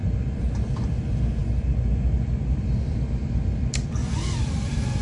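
Low, steady background rumble with a single sharp click about four seconds in and a faint brief whine just after it; the drone's motors are not yet pulling.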